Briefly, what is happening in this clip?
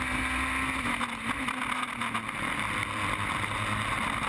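Formula BMW single-seater's four-cylinder engine at racing revs, heard onboard over heavy wind rush.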